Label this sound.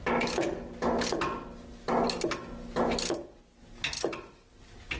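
ratchet wrench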